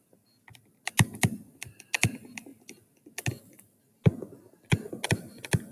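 Stylus tapping and scratching on a tablet screen during handwriting, heard as a run of irregular clicks and taps.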